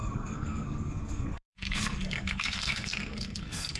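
Aerosol spray-paint can hissing in a series of short bursts, starting about halfway through after a brief dropout; before that only a low background hum.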